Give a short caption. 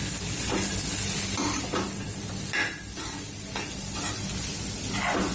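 Steel spoon stirring and scraping dried prawns, potatoes and masala in a kadhai while the oil sizzles steadily under them.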